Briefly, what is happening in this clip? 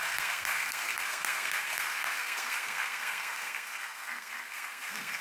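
Audience applauding in a large hall.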